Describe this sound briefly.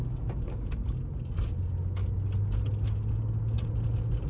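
A 2002 Porsche 911 Targa's flat-six engine running as the car accelerates and corners, heard from inside the cabin. Frequent sharp clicks and rattles sound over the low engine drone.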